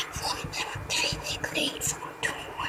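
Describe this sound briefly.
Felt-tip marker writing digits on a whiteboard.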